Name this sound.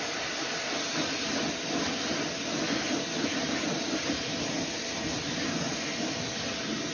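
pressure washer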